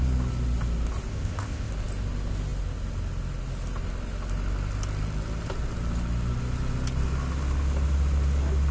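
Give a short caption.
Land Rover Defender driving slowly on a snowy track, heard from inside the cab.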